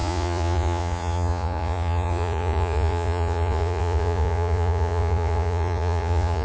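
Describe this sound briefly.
Huina 1/14-scale RC excavators working: their small electric motors whine in short runs that rise to a steady pitch and fall away as the booms, arms and slewing move, over a steady low engine-like drone.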